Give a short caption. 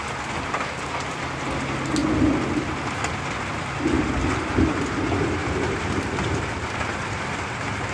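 Steady rain falling through a thunderstorm, with low rumbles of thunder underneath.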